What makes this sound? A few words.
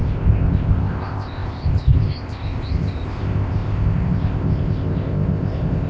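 bird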